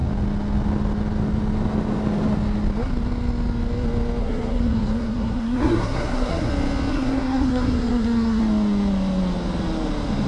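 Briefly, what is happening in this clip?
2009 Honda CBR600RR inline-four engine running under the rider, with wind rush over the helmet mic.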